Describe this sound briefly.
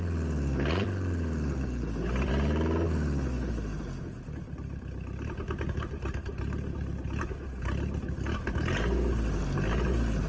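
MerCruiser 140 hp inline four-cylinder marine engine running on a test stand just after its break-in, its throttle opened and closed several times so it revs up and falls back again and again.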